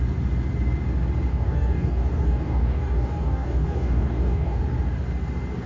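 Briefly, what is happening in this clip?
Steady rumble of a tour bus driving on a highway, heard from inside the cabin: engine and road noise.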